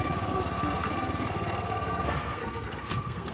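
Motorcycle engine running at low speed, its note easing off about halfway through, with a few sharp clatters near the end.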